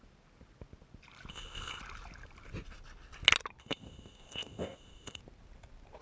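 Shallow water splashing and sloshing as a fish is let go by hand and swims off, with a sharp knock a little past halfway and a few clicks after as the camera goes under the surface.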